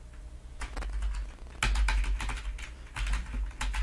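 Typing on a computer keyboard: quick runs of key clicks with short pauses between them.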